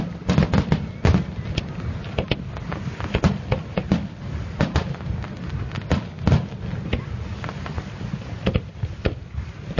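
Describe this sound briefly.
Fireworks display.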